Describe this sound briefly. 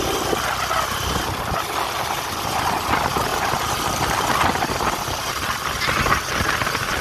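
Yamaha FZ V2 FI motorcycle's single-cylinder engine running on the move, its note rising in several pulls.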